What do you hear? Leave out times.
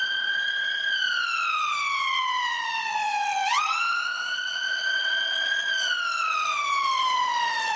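Scania P280 fire engine's siren sounding a wail: each cycle jumps up quickly in pitch.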